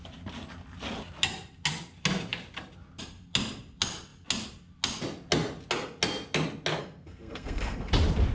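Repeated knocking and banging on the frozen-shut rear ramp door of an enclosed snowmobile trailer, about two sharp blows a second as the door is worked to break it loose, ending in a heavier, deeper rumble near the end.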